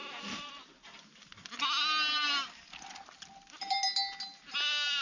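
Sheep and lambs bleating: a faint bleat at the start, a loud wavering bleat about one and a half seconds in and another near the end. A steady ringing tone runs through the second half.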